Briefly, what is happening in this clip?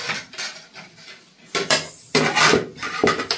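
Clattering of hard objects being handled.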